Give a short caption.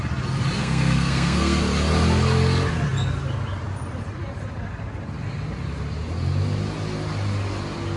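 A motor vehicle passing close by.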